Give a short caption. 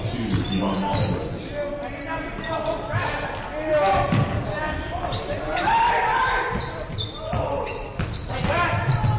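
Basketball being dribbled and shoes on a hardwood gym floor, with players' and spectators' voices echoing in the hall.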